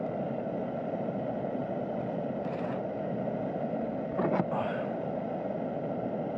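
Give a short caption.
A steady low rushing noise throughout.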